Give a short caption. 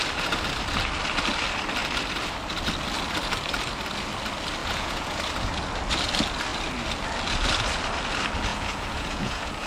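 Wind buffeting the microphone of a bike-mounted camera on the move, over the steady rolling of bicycle tyres on a dirt and gravel path.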